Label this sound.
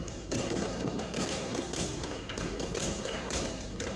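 chess pieces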